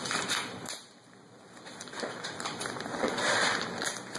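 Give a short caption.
Plastic bacon package being opened and handled: irregular crinkling and sharp little clicks over a steady background hiss.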